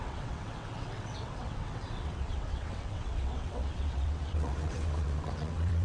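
Outdoor rural ambience: small birds chirping here and there over a steady low rumble, which grows louder about five and a half seconds in and then cuts off suddenly.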